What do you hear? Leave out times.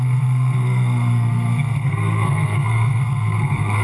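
Sea-Doo personal watercraft engine and jet drive running at a steady high speed, a constant drone.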